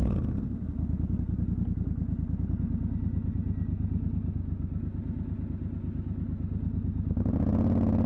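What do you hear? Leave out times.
Triumph Scrambler 1200 XC's 1200 cc parallel-twin engine at low speed, rising and easing off with the throttle several times inside an underground car park.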